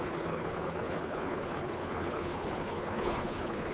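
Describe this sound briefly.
Engine and road noise inside the lower deck of a moving DAF DB250LF / Plaxton President double-decker bus.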